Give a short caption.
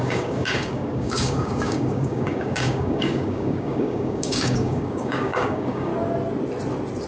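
Crisp fried puris being picked out of a glass bowl and set down on a ceramic plate: faint, irregular light clicks and taps, about a dozen spread through the span.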